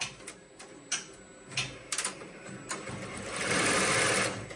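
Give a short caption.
ZSK multi-needle commercial embroidery machine running and stitching, with irregular sharp clicks over its steady running sound. The machine is on a test run after a part was replaced.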